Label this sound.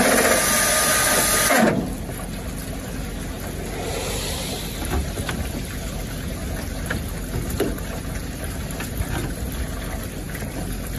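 cordless drill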